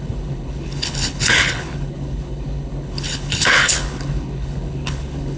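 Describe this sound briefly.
Kitchen knife cutting tomato and onion on a plastic cutting board.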